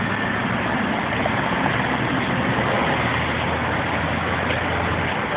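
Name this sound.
bus engine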